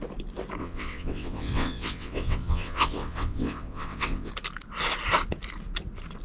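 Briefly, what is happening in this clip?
People slurping and chewing noodles, with forks clinking and scraping on plates.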